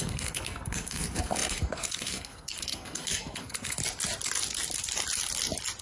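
Small plastic wrapper crinkling as it is handled and pulled open, a run of small irregular crackles and clicks that thins out near the end.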